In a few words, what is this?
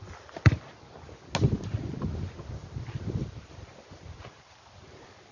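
football kick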